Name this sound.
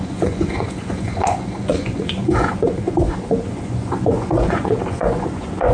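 spoon on pot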